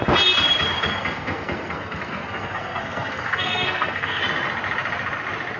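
Steady street and vehicle noise, with one sharp knock about a third of half a second in.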